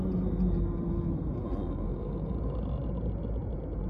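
Steady road and engine rumble inside a moving car's cabin.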